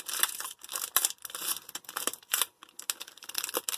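Wrapper of a 2003 Donruss Diamond Kings baseball card pack being pulled open by hand: irregular crinkling and tearing crackles of the packaging.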